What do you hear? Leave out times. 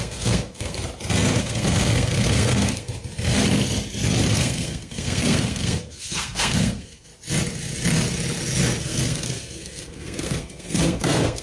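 Thin plastic sheeting crinkling and rustling loudly in bursts as it is peeled off a freshly cured fiberglass layup.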